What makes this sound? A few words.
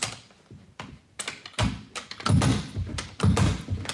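knee kicker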